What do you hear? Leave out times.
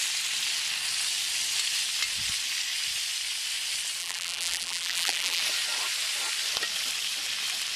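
Carp steaks sizzling steadily as they fry in hot oil in an iron kadai. A metal spatula scrapes and taps the pan now and then as the pieces are turned and lifted out.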